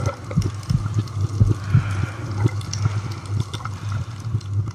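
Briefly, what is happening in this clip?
Soundtrack ambience.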